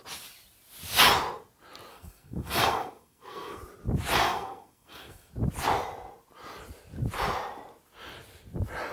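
A man breathing out hard in time with kettlebell swings: six short, forceful exhales, one about every second and a half.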